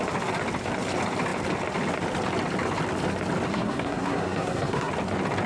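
Horse-powered inclined treadmill driving a small wooden grain separator, running with a steady, dense mechanical rattle and clatter.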